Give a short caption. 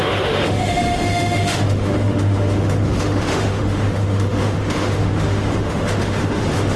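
Cab noise of an AC electric locomotive rolling slowly over station points: a steady low hum under an even rumble.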